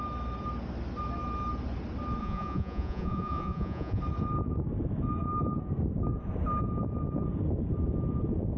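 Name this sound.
backup alarm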